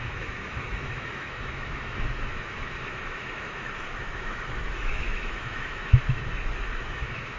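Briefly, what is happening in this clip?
Whitewater rapids rushing steadily around a kayak, heard from a camera on the boat, with a few dull low thumps now and then from the hull or paddle.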